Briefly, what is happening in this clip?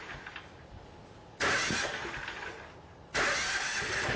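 Small 12 hp generator engine, running on gasoline vapor from a GEET vapor carburetor, being started.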